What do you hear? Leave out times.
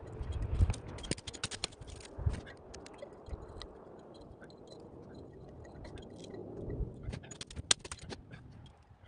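Hatchet blade scraping and tapping on spruce bark while harvesting sap into a glass jar, in scattered sharp clicks and scrapes.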